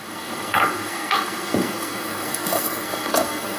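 A few light clicks and knocks of a glass mixing bowl being handled on a plastic chopping board as rested dough is worked by hand, over a faint steady hum.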